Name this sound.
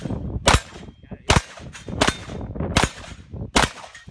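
gunshot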